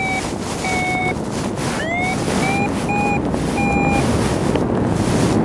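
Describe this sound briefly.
Paragliding variometer beeping its climb tone in short beeps. The beeps rise in pitch.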